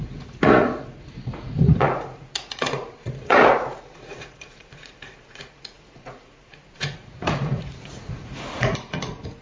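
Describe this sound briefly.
Metal mower parts and a spanner knocking and clanking on a wooden workbench as a 1950s Ransomes Ace Mk.2 push reel mower is stripped: the drive wheel with its internal gear ring is pulled off its axle and a nut on the side plate is worked loose.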